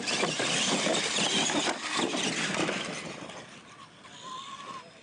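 Two R/C monster trucks racing over wooden jump ramps on dirt: motors and tyres running, with several knocks as they land. The noise falls away after about three seconds as the trucks finish and slow down.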